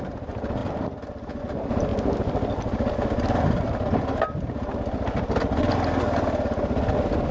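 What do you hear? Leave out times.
Kawasaki KLR650's single-cylinder engine running as the bike rides a rocky dirt trail, with wind buffeting the helmet-mounted microphone and frequent short knocks from the rough ground.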